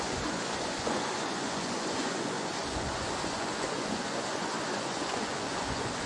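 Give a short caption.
Wind blowing steadily through leafy trees over a rippling lake, a steady rushing hiss.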